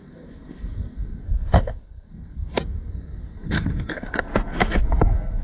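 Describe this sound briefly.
Close rustling and handling noise with a string of sharp clicks and knocks.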